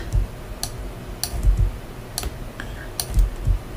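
Computer mouse clicking a handful of times, sharp single clicks spaced roughly half a second to a second apart, as notes are edited by hand.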